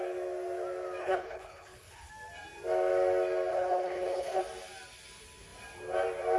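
Steam locomotive's chime whistle, several notes sounding together, blowing two long blasts with a third beginning near the end, over the hiss of escaping steam.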